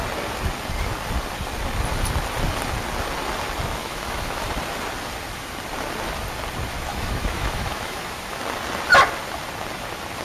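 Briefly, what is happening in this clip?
Steady heavy rain and moving floodwater, with dogs wading and splashing through the water.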